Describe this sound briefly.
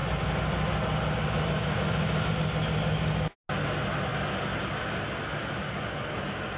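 Diesel-electric locomotive's engine running as it pulls away, its low drone growing steadily louder as it draws closer.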